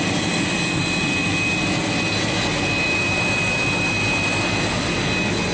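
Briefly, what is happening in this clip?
Air bubble film making machine running: a steady whirring machine noise with a constant high whine over it.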